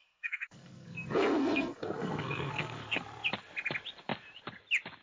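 A tiger-like roar, loudest about a second in and trailing off, with repeated short bird chirps and sharp clicks around it.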